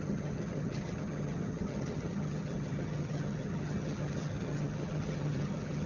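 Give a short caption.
Diesel locomotive engine running steadily: a loud, even drone with a strong low hum that does not change in pitch or level.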